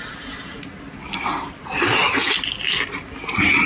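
Soft wet chewing and mouth smacks from a mouthful of boiled pork belly, coming in several short bursts.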